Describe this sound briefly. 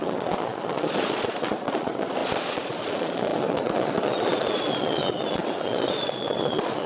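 Many fireworks going off at once: a dense, continuous crackle with frequent sharp bangs, and short whistles that fall in pitch, heard several times in clusters.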